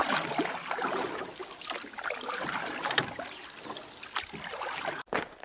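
Water lapping and splashing, with irregular short splashes and knocks in it. It breaks off abruptly about five seconds in.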